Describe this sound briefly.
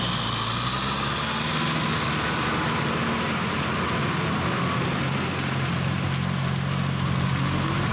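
Kubota diesel tractor engines running steadily while working a flooded rice paddy.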